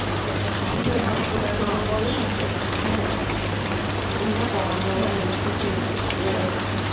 gamla linköping, veranda, rain, house martins
Linköping, Sweden